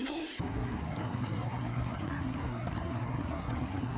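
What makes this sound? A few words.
traffic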